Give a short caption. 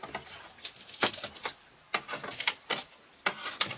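Repeated sharp knocks of hand work, each a short strike with a brief ring.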